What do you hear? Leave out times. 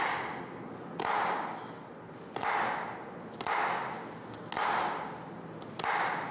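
Kitchen knife chopping bitter gourd on a wooden cutting board, each cut ending in a knock of the blade on the board.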